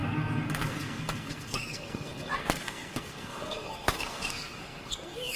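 Badminton rally: a string of sharp racket hits on the shuttlecock, irregular, about a second apart. A public-address announcer's voice ends just as it begins.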